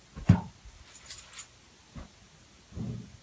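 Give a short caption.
Several dull, low whooshes of a flat acrylic lightsaber blade (darkblade) swung flat-side first, the broad face catching the air, which costs the swing speed and control.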